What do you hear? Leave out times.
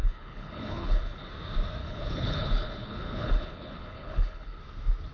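Wind buffeting an action camera's microphone over the rush of surf and whitewater as a stand-up paddleboard rides a wave.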